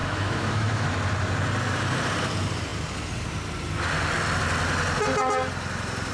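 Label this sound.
truck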